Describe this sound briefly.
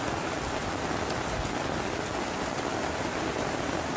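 Heavy rain falling steadily on a tent tarp and the surrounding forest, with scattered drops tapping.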